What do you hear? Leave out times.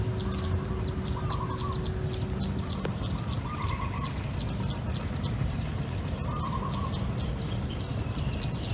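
Evening rural ambience.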